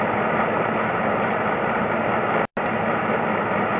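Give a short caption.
A steady machine drone like an engine running.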